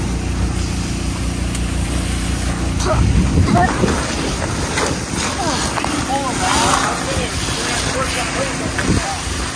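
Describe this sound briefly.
A truck engine running steadily under the hiss of a fire hose spraying water onto a smoldering semi truck, with indistinct voices now and then.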